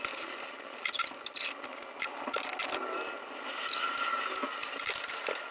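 Irregular clicks and rustles of close handling as long hair is worked through the fingers, with a few sharper crackles about a second in, a little past two seconds, and near the five-second mark.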